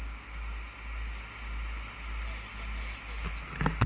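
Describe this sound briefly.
Sport-fishing boat under way: engine drone and rushing water.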